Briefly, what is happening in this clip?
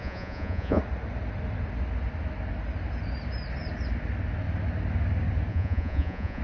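Grass insects calling.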